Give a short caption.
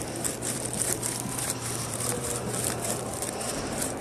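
Crinkly rustling and handling noise, many small irregular crackles, over a steady low hum.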